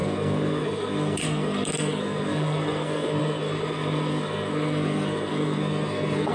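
Industrial lockstitch sewing machine's motor running with a steady hum, with a couple of light mechanical clicks about a second and a half and two seconds in.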